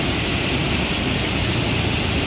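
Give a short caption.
Swollen, muddy river in flood churning through rapids: a loud, steady rush of turbulent water.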